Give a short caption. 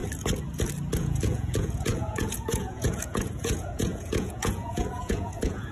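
Wooden pestle pounding dried red chillies in a clay mortar.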